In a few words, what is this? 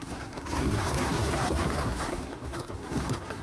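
packing paper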